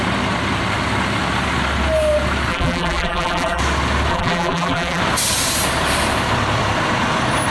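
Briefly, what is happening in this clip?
Fire trucks' diesel engines running as a fire engine and a Pierce heavy-rescue truck pull forward, the low rumble swelling now and then. Several short air-brake hisses.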